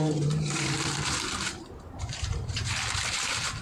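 Clothing fabric rubbing against the microphone in two rustling bursts of about a second each, with a brief voice at the start.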